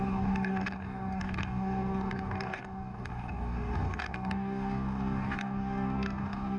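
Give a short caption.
A small boat's outboard engine running hard at speed, with many short knocks and splashes as the hull slams through the chop and spray.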